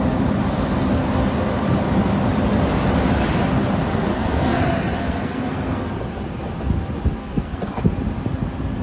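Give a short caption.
Electric regional train moving through the station: a steady low hum with traction-motor whine rising in pitch, as when pulling away. Rail and wheel noise runs under it.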